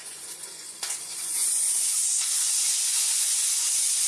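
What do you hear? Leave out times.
A few light clicks.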